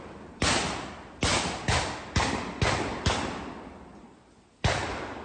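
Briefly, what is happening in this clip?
Shotguns firing at ducks on a drive.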